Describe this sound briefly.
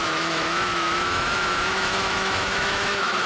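Sprint car engine heard from onboard the car.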